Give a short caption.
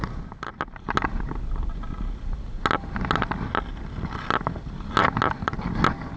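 Ice hockey skates scraping and cutting across natural lake ice, with sharp irregular clacks of a hockey stick striking the ice and puck while stickhandling.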